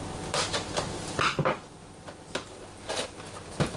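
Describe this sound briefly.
A paper gift box being opened: its packing tape slit with a screwdriver and the stiff cardboard flaps pulled apart by hand, giving several short, sharp snaps and crackles of paper and tape.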